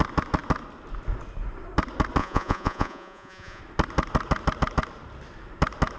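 Airsoft gun firing full-auto in four bursts of about nine quick shots a second, each burst lasting roughly a second with short pauses between. The gun is an AAP-01 gas blowback pistol in an MP7-style kit, run on HPA (compressed air).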